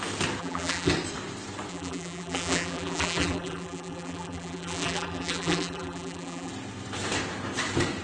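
Masala powder packing machine running: a steady motor hum with a group of two or three sharp metallic clacks about every two and a half seconds as the machine cycles.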